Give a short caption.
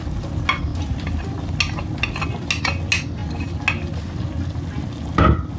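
Wooden spatula scraping chopped onion off a plate into a pot of meat frying in olive oil.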